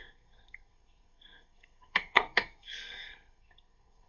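A quick run of three or four sharp clicks on a laptop about two seconds in, from clicking through to the Decentraland collection, with soft breaths in between.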